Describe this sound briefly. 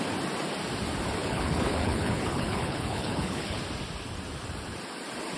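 Steady rush of surf and wind, with wind rumbling on the microphone.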